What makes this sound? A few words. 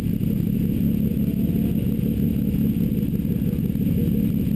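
car engine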